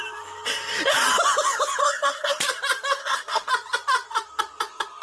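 A man laughing hard in a long run of quick, evenly repeated "ha" bursts that starts about a second in and slows toward the end. It follows the tail of a shrill yell.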